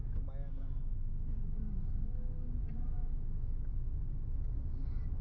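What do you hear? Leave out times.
Steady low rumble of a car idling, heard from inside the cabin, with faint voices in the background.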